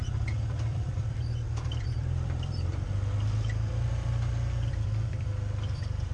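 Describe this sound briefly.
Side-by-side utility vehicle driving, its engine running with a steady low drone.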